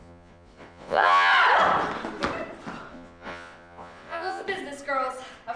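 A loud vocal outburst about half a second in, a voice shouting with its pitch bending up and down for under a second, then speaking voices from about three and a half seconds in.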